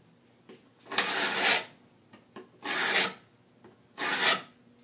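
A toothing iron, a serrated plane blade worked by hand, scraped along the edge of a board held in a vise, three strokes about a second and a half apart, with light clicks between them as the blade is set back. It is cleaning up the board's edge before regluing.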